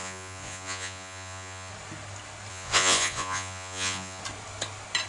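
Steel ladle stirring thick prawn gravy in an earthen pot, with scattered clinks and scrapes against the pot and one louder scrape about two and a half seconds in. A steady low hum runs underneath.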